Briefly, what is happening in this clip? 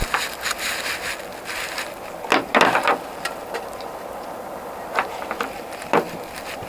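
Wire leads and small parts being handled, with several sharp clicks and taps.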